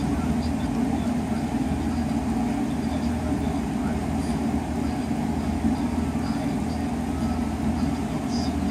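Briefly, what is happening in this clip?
Hand-held electric drill running steadily with a low hum, with a few faint clicks.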